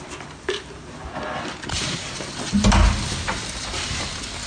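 Light scattered clicks and rustling as a ferret is handled in its harness, then a single loud thump about three seconds in, followed by faint patter of small feet on a wooden floor.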